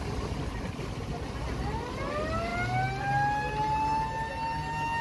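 Passenger launch's engine rumbling, with water and wind noise. About two seconds in, a boat's siren starts, rising in pitch and then holding a steady high wail.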